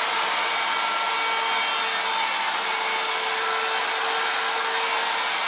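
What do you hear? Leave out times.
Handheld wood router with a spiral flush-trim bit starting up and running at full speed as it trims the MDF cabinet's sides flush with the top.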